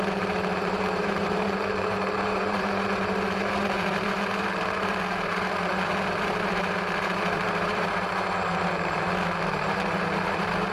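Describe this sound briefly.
Electric motors and propellers of a multirotor drone humming steadily in flight, heard close up through the GoPro mounted on it. The pitch shifts slightly now and then.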